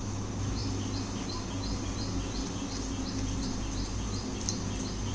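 A small bird chirping over and over, short high chirps about three a second, over a steady low hum.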